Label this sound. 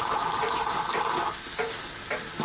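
steam engine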